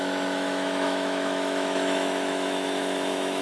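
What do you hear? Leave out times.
3D-printed model turbofan spinning on compressed air, with the air compressor that feeds it running: a steady drone made of several constant tones over a hiss of air.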